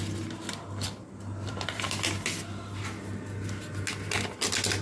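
Paper sachet of baking powder being shaken out over a glass bowl of batter: soft paper rustling with scattered crisp crackles, and a quick run of sharper rustles near the end.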